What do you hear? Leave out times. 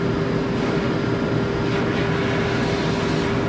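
High-velocity pet dryer blower running steadily: a constant motor drone with a steady hum.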